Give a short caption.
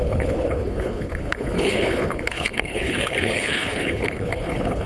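Longboard wheels rolling fast on asphalt: a steady rolling roar with frequent small ticks from the road surface, and wind on the microphone.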